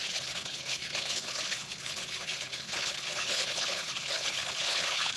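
Aluminium foil crinkling and rustling as it is folded and wrapped tightly around a corn cob, a continuous crackle that gets loudest about four and a half seconds in.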